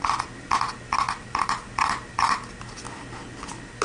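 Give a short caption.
Fingertips and fingernails tapping quickly and lightly on small black cardboard boxes.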